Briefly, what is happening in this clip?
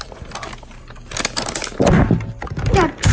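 Handling noise from a plastic mystery-egg capsule and its wrapping being pulled and handled: scattered sharp cracks and clicks.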